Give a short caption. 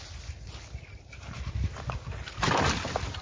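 Footsteps crunching on dry leaf and pine-needle litter as an armload of dead, rotten branches is carried in.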